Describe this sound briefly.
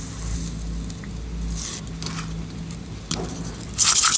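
Small plastic containers being handled and opened, with sharp clicks and snaps of lids and casings, and foam beads, sprinkles and glitter shaken out of them.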